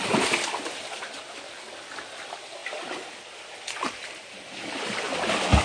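A person wading and splashing through a shallow stream pool. The splashing is louder at the start, eases off, then builds near the end into heavier splashing as he plunges in and swims.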